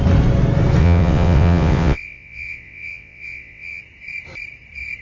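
A loud rushing noise cuts off abruptly about one and a half seconds in. It gives way to crickets chirping evenly, about two short high chirps a second.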